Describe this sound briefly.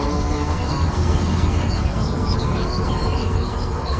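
Geese honking and other waterfowl calling repeatedly over a steady low rumble of wind on the microphone.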